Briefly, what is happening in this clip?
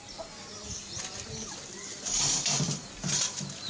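Chickens in the background.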